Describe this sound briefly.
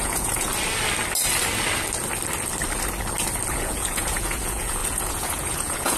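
Fish curry gravy with cauliflower and potato bubbling at a steady simmer in a kadai. A few sharp clicks break in as fried fish pieces are laid into the pan.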